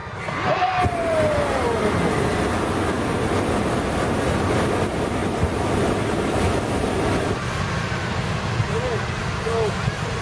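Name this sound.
balloon burner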